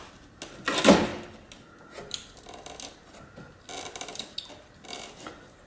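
Flat pry bar levering nailed wooden window molding away from the frame against a wood shim: wood and metal scraping and creaking with small clicks, and one louder scrape about a second in.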